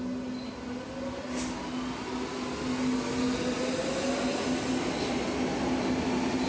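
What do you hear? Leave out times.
Berlin class H U-Bahn train pulling out of the station, its electric drive whining in several rising tones as it speeds up, growing louder as it goes by. After a sudden cut, another U-Bahn train rolls past close by with a loud rumble of wheels on rails and scattered clicks.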